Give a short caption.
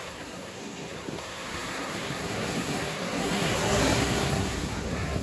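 Gulf of Mexico surf: small waves breaking and washing up the sand, with wind rumbling on the microphone.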